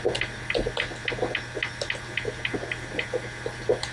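Typing on a computer keyboard: irregular key clicks, several a second.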